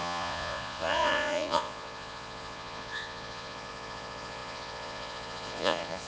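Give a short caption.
A small motor scooter engine idling.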